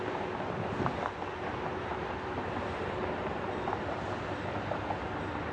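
Approaching diesel freight locomotives: a steady rumble with a faint low engine drone that drops slightly in pitch about halfway through.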